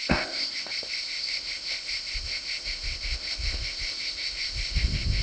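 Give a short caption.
Cicadas singing in a steady, pulsing chorus.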